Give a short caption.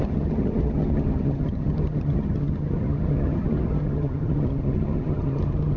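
An R53 Mini Cooper S's supercharged 1.6-litre four-cylinder engine, heard from inside the cabin while it is driven hard on track.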